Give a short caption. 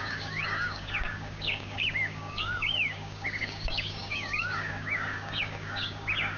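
Many small birds chirping in a dense, continuous chorus of short, quick calls, over a steady low hum, with a few faint clicks.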